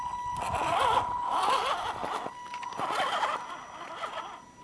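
Axial SCX10 radio-controlled crawler's electric motor and gear train whining at a steady pitch, the pitch wavering as the throttle is worked, with light clicks of the tyres on rock. The sound fades as the truck climbs away.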